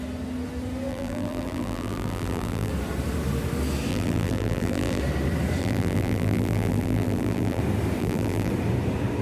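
Berlin U-Bahn train pulling out of an underground station and accelerating: the traction motors give a whine that rises steadily in pitch over a growing rumble of wheels on rails.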